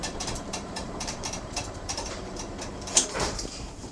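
A 1907 Otis winding-drum birdcage elevator car travelling, with a steady mechanical rumble and rapid regular clicking of about five or six clicks a second. A louder clunk comes about three seconds in.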